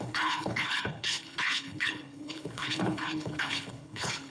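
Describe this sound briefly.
Metal tongs stirring and tossing spaghetti in a non-stick frying pan.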